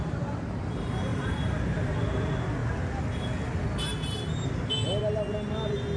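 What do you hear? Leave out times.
Busy street ambience: steady traffic and engine rumble under a crowd of people talking and calling out.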